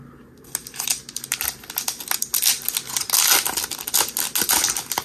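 Silver foil wrapper of a Topps 2022 Series 2 baseball card pack crinkling and tearing as it is opened by hand. A dense run of sharp crackles starts about a second in and is loudest around the middle.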